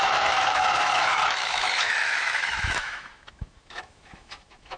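Corded reciprocating saw cutting through the steel chassis frame rail, running steadily, then stopping about two and a half seconds in as the cut finishes. A few light metal clinks follow as the cut-out section is worked free.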